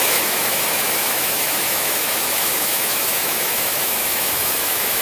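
Heavy rain pouring steadily onto wet grass, mud and puddles, a dense, even hiss.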